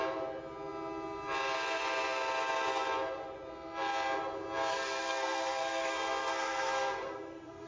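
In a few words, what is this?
train horn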